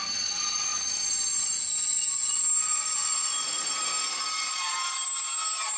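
Intermodal freight train's container and swap-body wagons rolling past close by, their wheels squealing with several steady high-pitched tones over a rolling rumble.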